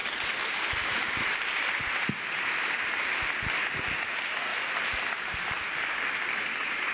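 Audience applause: many people clapping, starting suddenly and holding steady.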